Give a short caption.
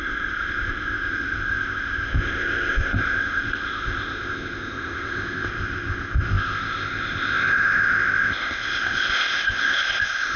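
Snowmobile engine running under way.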